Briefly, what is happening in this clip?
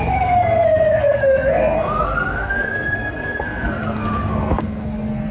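Emergency vehicle siren wailing.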